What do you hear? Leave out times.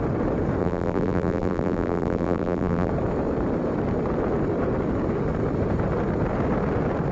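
Steady rumble of a vehicle riding along a paved road, with wind on the microphone. It stays even throughout, with no sudden knocks or changes.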